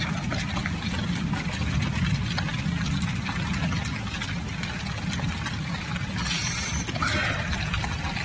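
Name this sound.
rain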